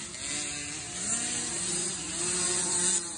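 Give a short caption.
Several dirt bike engines revving up and down as the bikes climb a motocross hill, their pitches rising and falling and overlapping.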